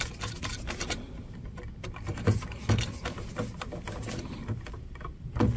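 Scattered light clicks and taps of needle-nose pliers working a wire hook closed around a light switch's terminal screw, with small sounds of the wire and switch being handled.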